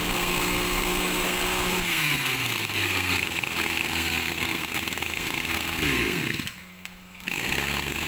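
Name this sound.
brush cutter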